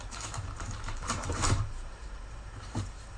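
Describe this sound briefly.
Trading cards and clear plastic card sleeves being handled with gloved hands: a scattering of light clicks and rustles of card stock and plastic, over a low steady hum.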